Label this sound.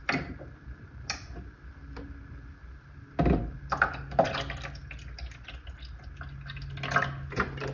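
pouring water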